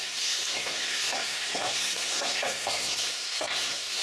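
Rope rustling and scraping as it is handled, a run of short rustles and scrapes.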